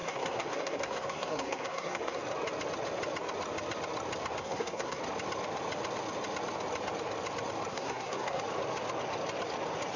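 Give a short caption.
Scratch-built live-steam model of a Stirling single locomotive running, heard from the footplate.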